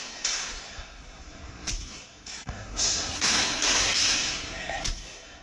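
Sharp cracks of paintball fire, two single shots about three seconds apart, with stretches of hissy noise between them.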